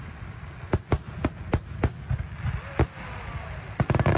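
Aerial fireworks shells bursting: a string of separate sharp bangs in the first couple of seconds and another around three seconds in, then a dense rapid volley of bangs and crackling about four seconds in.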